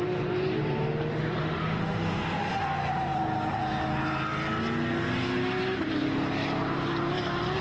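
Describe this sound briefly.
Historic Ford Falcon race car's V8 engine accelerating hard past the trackside.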